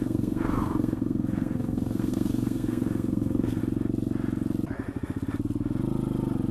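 Trailmaster TM29 pit bike's small four-stroke engine running at a steady speed. About four and a half seconds in, it drops off briefly, then its pitch wavers up and down with the throttle.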